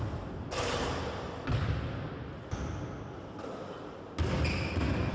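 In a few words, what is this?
basketball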